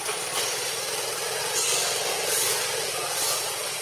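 Steady outdoor background noise: a low hum under a thin, high, steady whine. From about two seconds in, soft high swells come roughly every three-quarters of a second.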